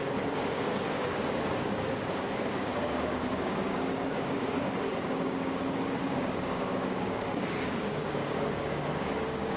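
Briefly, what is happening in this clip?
Cummins ISL9 inline-six diesel of a transit bus pulling under load, heard inside the bus cabin. The engine note climbs slowly and drops back several times as the automatic transmission shifts, over steady road and body noise with a couple of light rattles.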